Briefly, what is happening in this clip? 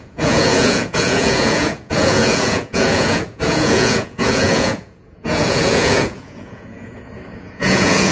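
Propane weed-burner torch burning with a loud, steady rushing hiss as it heats and shrinks boat shrink-wrap film.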